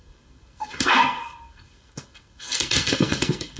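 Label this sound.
dog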